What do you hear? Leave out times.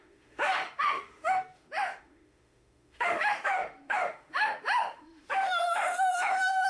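A dog and a boy barking back and forth at each other.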